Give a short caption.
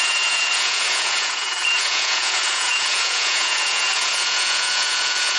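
Power Action CJS-20 cordless jigsaw running with no load, the blade cutting only air.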